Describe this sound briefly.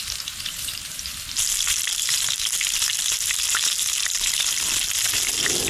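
Fish fillets coated in Louisiana fish fry sizzling and crackling in hot oil in a skillet.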